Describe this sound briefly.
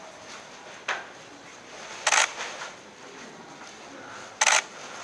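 Camera shutters firing in short clicks as the fighters face off.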